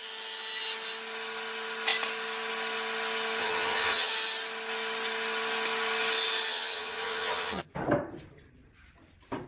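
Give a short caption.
A sliding miter saw cuts through short wood strips several times, its blade whine rising and falling between cuts.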